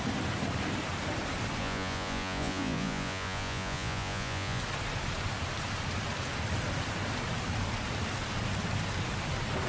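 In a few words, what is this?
thunderstorm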